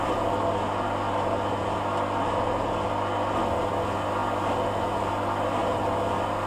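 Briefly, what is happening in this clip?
Hoover A8506 washer-dryer running a cotton rinse cycle: a constant low hum under an even rush of water, steady with no change.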